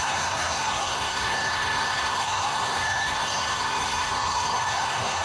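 Handheld electric heat gun running steadily, a constant rushing blow of hot air with a thin high whine, used to dry fresh paint on a wooden cutting board.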